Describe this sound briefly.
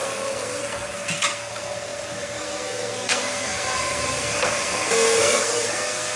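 TCM FB15 battery-electric forklift running: a steady electric motor whine that steps up and down in pitch as it drives and works the mast.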